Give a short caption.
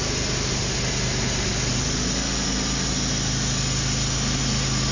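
Wood-Mizer LT15 Wide bandsaw sawmill running steadily, its band blade sawing through a hemlock log.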